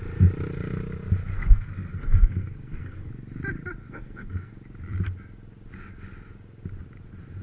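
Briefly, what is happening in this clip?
Yamaha YZ250 two-stroke dirt bike engine.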